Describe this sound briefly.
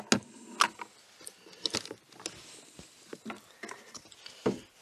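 Irregular sharp clicks and knocks of small metal parts as a car battery's hold-down clamp is worked into place with a telescopic magnetic pickup tool.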